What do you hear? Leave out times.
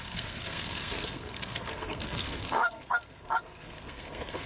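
Rustling and crackling of dry cattail stems.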